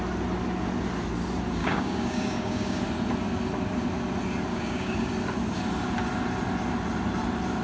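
JCB 3DX backhoe loader's diesel engine running steadily as the backhoe digs a trench, with a faint high tone that comes and goes.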